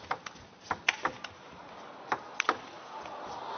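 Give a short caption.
Table tennis rally.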